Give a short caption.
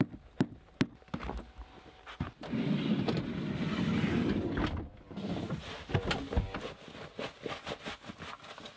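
Mercedes Sprinter van's sliding side door unlatching and rolling open.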